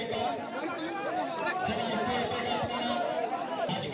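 A large crowd of men talking and calling out all at once, many overlapping voices with no single speaker standing out.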